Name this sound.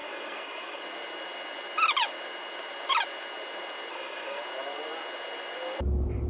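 lab glassware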